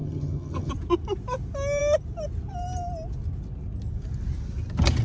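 A dog whimpering: a run of short high yips, then two longer, steady whines, over the low rumble of a car idling. A brief loud knock comes near the end.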